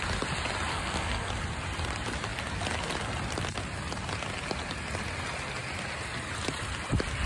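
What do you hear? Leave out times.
A car driving through deep floodwater, its tyres throwing up a heavy spray.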